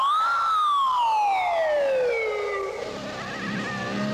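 A siren wailing: a single tone sweeps up steeply, then falls slowly over about two and a half seconds. About three seconds in it gives way to quieter, wavering tones over a low steady note.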